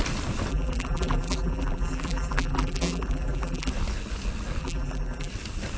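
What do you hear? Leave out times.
Wind rushing over the microphone and mountain bike tyres rumbling over a rough trail during a descent, with the bike clattering over bumps a few times.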